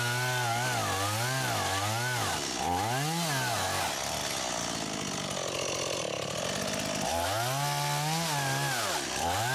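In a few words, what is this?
chainsaw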